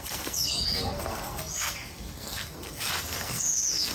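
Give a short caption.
Small bird chirping.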